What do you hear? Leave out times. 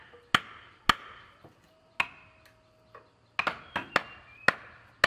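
Hammer striking wooden planks.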